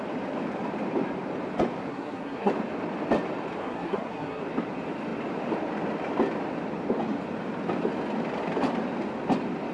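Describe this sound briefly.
Class 37 diesel locomotive's English Electric V12 engine working hard as the train pulls away and gathers speed, heard from an open carriage window, with the carriage wheels clicking over the rail joints.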